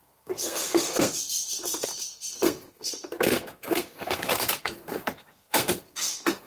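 Hard plastic VHS clamshell case being handled on top of a VCR: a string of sharp clicks and knocks as it is set down, snapped open and the cassette inside touched, with a scraping rustle of plastic about half a second in.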